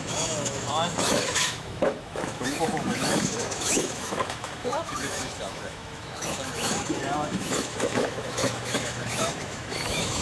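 Radio-controlled monster truck driving on a dirt track, with sharp knocks about one and a half and three and a half seconds in, over the indistinct talk of people close by.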